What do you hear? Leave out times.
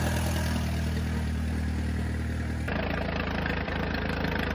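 1927 Farmall Regular tractor's four-cylinder engine running steadily under way after carburetor fine-tuning, the sound growing louder as the tractor comes closer.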